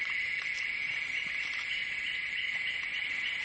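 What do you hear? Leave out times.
Steady, high-pitched insect chorus holding one tone.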